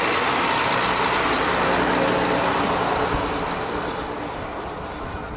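Tsugaru Railway stove train pulling out: its diesel running and the wheels of the coaches and the Tsugaru 21 railcar rolling past close by. The sound fades steadily from about three and a half seconds in as the train moves away.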